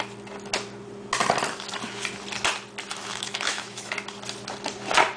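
Plastic shrink wrap crinkling and crackling as a metal can of cat food is worked loose from a shrink-wrapped tray of cans, with many light clicks and rattles, loudest about one and a half seconds in and again near the end.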